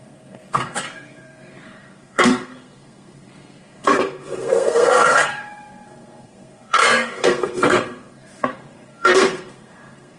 Panela- Pan
Som de panela
pots, cooking, kitchen, chef, pan, frying, pot, metal, stove, pans